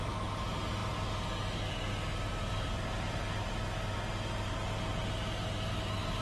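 Helicopter running, heard from inside the cabin: a loud, steady drone with a strong low hum and a few steady higher whine tones over it.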